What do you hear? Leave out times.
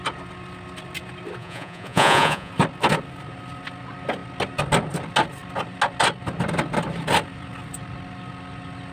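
An angle grinder winds down after cutting steel square tubing.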